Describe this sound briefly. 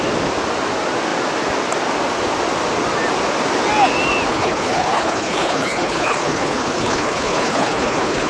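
Ocean surf washing onto the beach: a steady, even rush, with faint distant voices over it.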